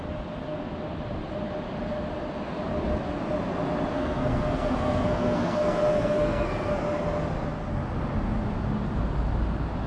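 Double-decker bus driving past close by, a steady whine over its running and tyre noise swelling to a peak about six seconds in and then easing as it moves away. A car follows past near the end.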